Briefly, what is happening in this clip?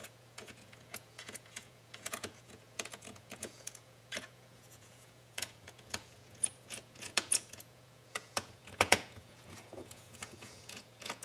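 Irregular small clicks, taps and rattles of a laptop being taken apart by hand: plastic chassis, circuit board, cables and a small screwdriver knocking and snapping as parts are worked loose, a few louder knocks among them. A faint steady low hum runs underneath.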